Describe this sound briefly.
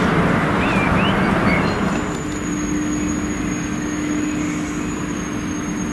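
Dresden funicular car in motion.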